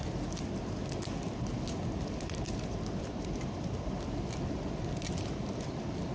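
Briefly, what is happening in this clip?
Feathers being pulled by hand from a wet chicken carcass.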